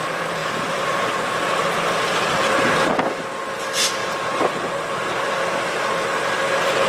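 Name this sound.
diesel locomotive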